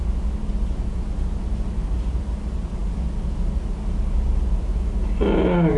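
Steady low hum with faint room tone and no distinct handling sounds; a man's voice begins near the end.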